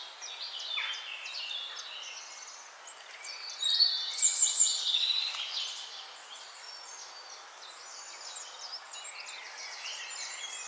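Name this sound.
bird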